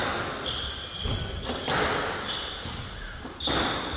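Squash rally: the ball is hit hard by the rackets and smacks off the court walls about every two seconds, each hit echoing in the hall, with short high-pitched squeaks of court shoes on the floor between shots.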